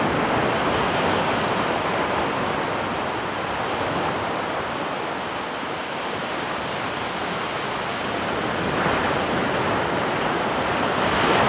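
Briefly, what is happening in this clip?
Small sea waves breaking and washing up a sandy beach.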